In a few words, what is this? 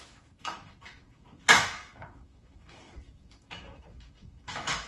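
puzzle toy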